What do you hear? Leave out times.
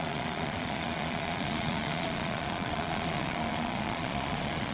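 Airbus A330 moving under tow with its tug: a loud, steady rumble with a thin high whine running through it.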